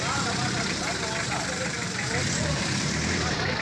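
Pickup truck's engine idling steadily, with faint voices in the background.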